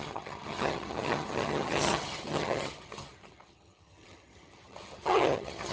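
A jacket being put on: fabric rustling and a zipper being pulled, then a brief pause. A short, louder sound breaks in about two thirds of the way through.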